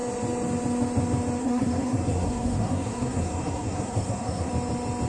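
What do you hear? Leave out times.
Vertical broaching machine running through a cut: a steady machine hum over a low rumble.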